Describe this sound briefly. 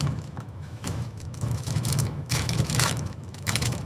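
Packaging of 2024 Topps Chrome Baseball blaster boxes and packs being torn open and crinkled by hand, in irregular spells of crackling and ripping with short pauses between.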